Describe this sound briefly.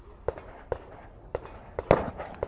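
Gunshots on a shooting range: several sharp cracks at uneven intervals.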